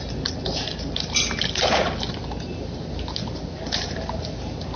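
Salted peanuts trickling from a paper packet into a plastic Coke bottle: faint scattered clicks and packet rustling, with a sharper click about four seconds in.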